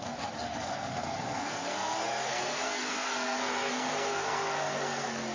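Monster mud truck's engine revving hard as the truck launches down the mud pit: the pitch climbs steeply about one and a half seconds in, then holds at high revs.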